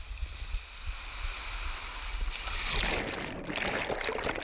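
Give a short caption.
Water rushing down a water slide, rumbling against the camera housing.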